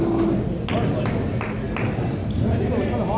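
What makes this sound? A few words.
hockey stick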